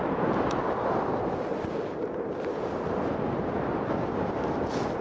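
Strong wind buffeting the microphone of a camera moving on an electric unicycle: a steady, low rumbling rush with no break.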